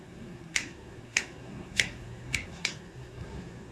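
Hairdressing scissors snipping through hair: five short, sharp snips within about two seconds, the last two close together.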